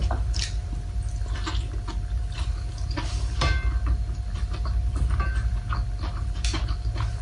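A person chewing and eating, with small scattered clicks. About three and a half seconds in comes one sharp, briefly ringing clink of a utensil on a plate. A faint steady hum sits underneath.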